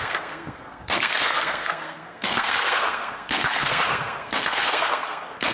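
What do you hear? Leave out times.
Uzi submachine gun fired in single shots: nine sharp reports.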